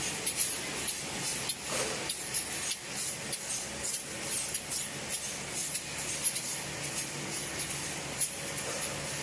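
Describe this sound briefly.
Automatic UV varnishing and calendering line running: a steady machine hum and hiss with frequent short clicks as sheets feed along the conveyor and through the rollers.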